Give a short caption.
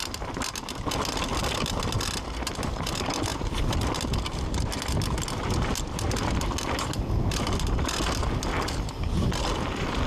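Mountain bike ridden fast down a dirt forest trail: tyres rolling over dirt and roots, with a constant run of rattles and knocks from the bike.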